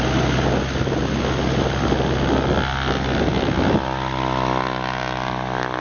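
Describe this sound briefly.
A 1977 Cessna 182Q Skylane's six-cylinder Continental O-470 engine and propeller running at low taxi power as the plane rolls past and turns away.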